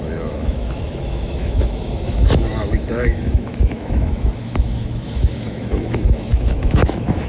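A steady low rumble with scattered sharp knocks, the loudest about seven seconds in, and faint voices in the background.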